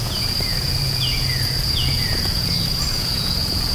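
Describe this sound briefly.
Evening chorus of insects: a steady high-pitched drone that runs on almost without a break, with birds chirping in short clustered bursts over it and a faint low hum underneath.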